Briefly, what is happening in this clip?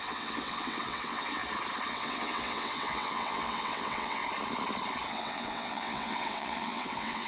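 Café Affetto espresso machine's steam wand frothing milk in a stainless steel pitcher, running steadily.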